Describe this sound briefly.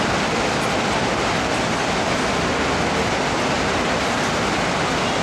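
Steady rushing of the Niagara River's whitewater rapids: a constant, even roar of water with no breaks or changes.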